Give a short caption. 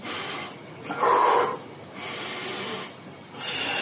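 A man breathing hard in rhythm with dumbbell biceps curls.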